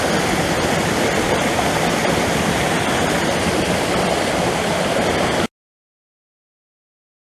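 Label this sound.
waterfall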